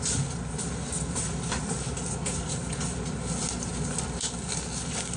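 Black disposable plastic glove being handled and pulled on, giving soft rustles and a few sharp clicks over low room tone. The sharpest click comes about four and a half seconds in.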